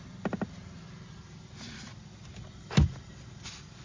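Cabin fittings of a BMW X7 being handled: three quick clicks about half a second in, then one loud knock like a lid or door shutting about three seconds in, over a steady low hum.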